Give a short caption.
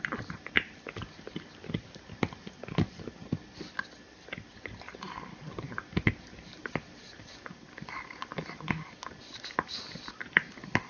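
A pug chewing and gnawing on a red chew held in its paws: irregular wet clicks and smacks of teeth, with a few short hissing breaths through the nose.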